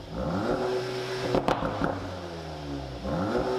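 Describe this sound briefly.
VW Golf 7.5 R's turbocharged 2.0-litre four-cylinder being revved while stationary through a 3.5-inch (89 mm) stainless straight-pipe exhaust fitted behind the petrol particulate filter.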